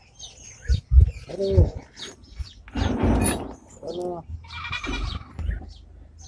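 A goat bleating faintly a few times, in short wavering calls, with small birds chirping now and then. A brief rustling rush comes about two and a half seconds in.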